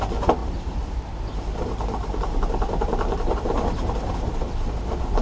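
Cloth rubbing and wiping on a hard plastic lawnmower engine cover, a faint scratchy sound, clearing excess superglue. A single click about half a second in, over a low steady background rumble.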